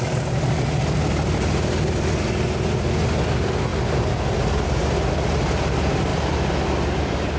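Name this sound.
diesel locomotive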